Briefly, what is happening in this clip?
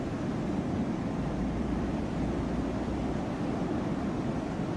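Seawater rushing and surging through an open hull door onto a ship's flooding lower deck, a loud, steady wash of water.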